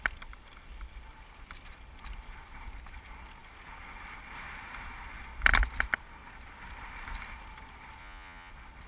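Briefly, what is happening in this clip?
Cyclocross bike rolling fast down a bumpy dirt singletrack: a steady rumble and hiss of the tyres on the trail, broken by sharp knocks and rattles as the bike jolts over bumps.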